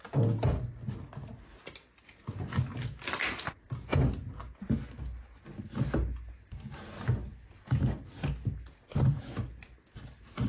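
Full cartons of UHT milk being set down one after another on a pantry shelf and against each other: a string of irregular dull thunks and knocks.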